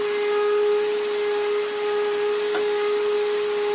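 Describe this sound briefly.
Random orbital sander with an attached dust-extraction vacuum running steadily as it sands a zelkova wood slab, a constant whining hum.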